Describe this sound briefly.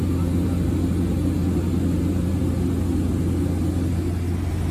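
Small high-wing passenger plane's engine and propeller drone heard from inside the cabin in flight: a loud, steady, low hum.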